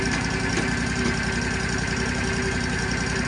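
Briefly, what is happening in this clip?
Engine of a portable band sawmill running steadily while a log is sawn into posts.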